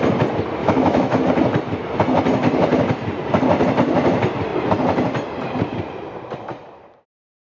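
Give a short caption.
Train wheels clattering rhythmically over rail joints with a steady running rumble as a train passes, just after a horn blast ends.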